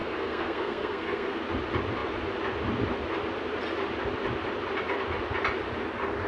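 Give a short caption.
A steady background hum and hiss with faint, scattered ticks.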